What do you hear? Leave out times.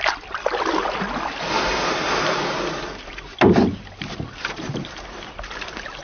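Water rushing and gurgling around a GoPro in its waterproof housing, held at and just below the surface of a shallow stream.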